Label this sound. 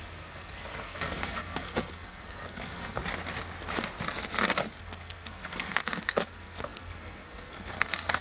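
cardboard box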